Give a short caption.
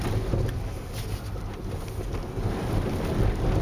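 Car driving through shallow water, heard from inside the closed cabin: a steady low rumble of engine and tyres with water washing against the underside, broken by a few short splashes.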